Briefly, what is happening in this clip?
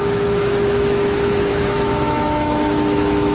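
Industrial plastics-processing machine running steadily.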